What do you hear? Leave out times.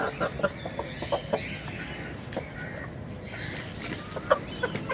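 A flock of desi Golden Misri chickens clucking.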